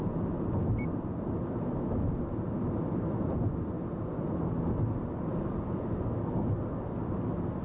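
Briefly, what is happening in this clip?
Steady road and engine noise heard inside the cabin of a Subaru Impreza Sport 1.6i-L with its FB16 flat-four engine, cruising at road speed.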